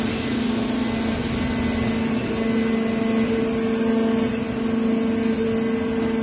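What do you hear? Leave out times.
YF Water Jet CNC waterjet cutting machine running: a steady hum under a constant hiss.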